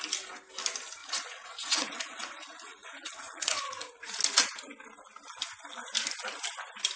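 Mussel shells in a sour cream sauce clattering and scraping against each other and the frying pan as they are stirred with a wooden spatula, in irregular strokes several times a second.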